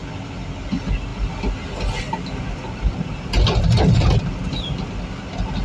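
Inside the cab of a moving vehicle: the engine running steadily under the rattle of the cab, with a louder rattle about three seconds in that lasts about a second, and a shorter one near the end.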